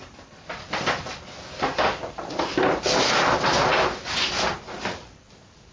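A large flip-chart sheet of paper being lifted and turned back over the top of the pad, rustling and crinkling for several seconds, loudest around the middle. Near the end a felt-tip marker starts writing on the fresh sheet in short strokes.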